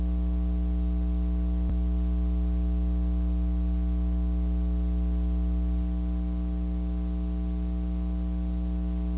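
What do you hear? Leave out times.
Steady electrical mains hum with a buzzy stack of overtones, over a layer of hiss; no voices or room sounds come through.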